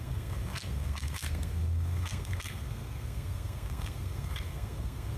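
Cockatiel grinding its beak: a handful of faint, short scraping clicks in small groups. It is the grinding that a relaxed, contented cockatiel does as it settles to rest.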